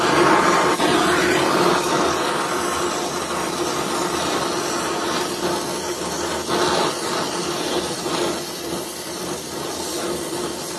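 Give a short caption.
Small gas welding torch (Donmet 132A micro) burning with a steady hissing flame as a pipe is welded.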